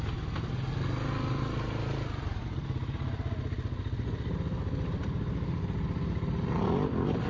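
Honda ATV engine running at a low, steady speed as the quad crawls along a muddy trail.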